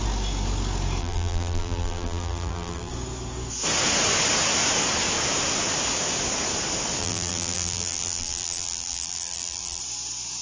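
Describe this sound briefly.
Truck-mounted down-the-hole drilling rig running with compressed air, blowing dust from the hole.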